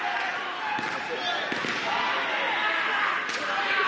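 A steady hubbub of overlapping voices echoing in a large sports hall, with three sharp thuds from the taekwondo sparring bout, strikes landing on padded gear or feet slapping the mat.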